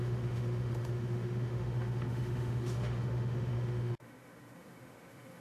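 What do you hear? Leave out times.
Soup simmering in a large stainless steel stockpot while it is stirred, with a few light clicks of the ladle against the pot over a steady low hum.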